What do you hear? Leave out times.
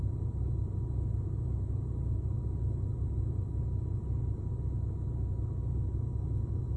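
Semi-truck diesel engine idling steadily, heard from inside the cab as a low, even rumble.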